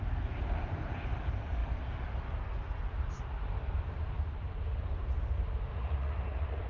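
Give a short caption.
Airbus A330neo's Rolls-Royce Trent 7000 turbofans at low taxi thrust as the airliner rolls slowly along the taxiway: a steady jet hiss over a deep, fluctuating rumble.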